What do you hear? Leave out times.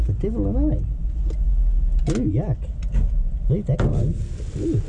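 Plastic garbage bags rustling and crinkling as rubbish is pulled about and sorted by hand, over a steady low rumble.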